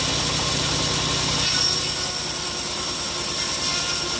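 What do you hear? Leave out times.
Homemade bandsaw sawmill cutting mahogany planks: the band blade rasps through the wood over the steady running of its stationary drive engine. The cutting noise drops out briefly a couple of times between passes while the engine keeps running.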